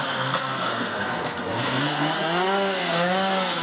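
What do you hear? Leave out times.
A small engine revved up and down again and again.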